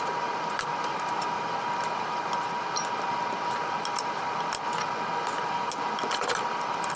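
A metal spatula clicking and scraping against a nonstick baking pan while ground taco meat is spooned and spread into zucchini halves: a scatter of light clicks, busiest in the second half. A faint steady hum runs underneath.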